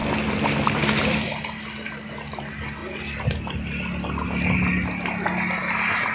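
Chicken curry simmering in a large aluminium pot, a soft steady bubbling with scattered small pops.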